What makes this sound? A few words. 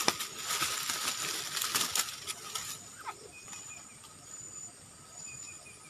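grass rustling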